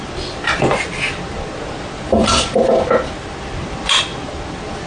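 Basting brush knocking and clinking against a glass jar of sauce: a few light taps, a cluster of knocks with a brief ring in the middle, and one sharp click about four seconds in.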